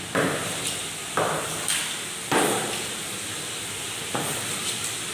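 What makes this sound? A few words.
broom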